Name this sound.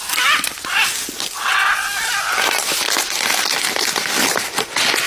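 macaw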